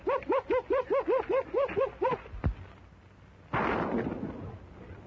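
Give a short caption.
A quick run of about a dozen short, high yelps.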